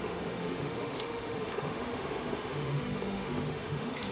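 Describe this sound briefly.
Eggs being cracked by hand into a bowl.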